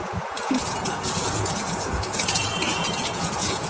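Plastic packaging rustling and crinkling in the hands as small wrapped crochet items are handled, with many short crisp crackles over a steady hiss.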